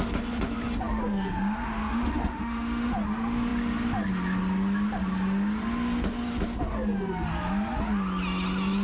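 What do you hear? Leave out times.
Drift car's engine heard from inside the caged cabin, revs rising and falling over and over as the throttle is worked through drifts, with tyres squealing.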